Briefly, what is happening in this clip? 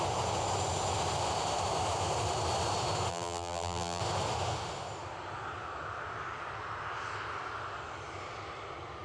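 Boeing 737-800's CFM56-7B jet engines running as the airliner taxis, a steady jet rumble and whine.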